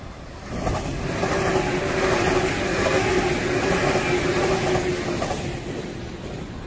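JR West WEST EXPRESS Ginga, a converted 117-series electric train, passing close by on the rails. Its wheel rumble rises sharply about half a second in, is loudest through the middle with a steady hum, and fades toward the end as the last car goes by.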